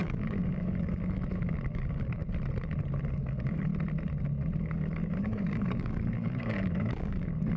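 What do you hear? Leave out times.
Off-road motorcycle engine revving hard and easing off again and again while riding a dirt motocross track, its pitch rising and falling with throttle and gear changes.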